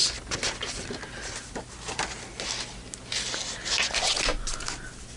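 Hands flipping over and handling a wire-bound paper journal: soft rustling and brushing of card and paper, with a couple of sharp taps about four seconds in.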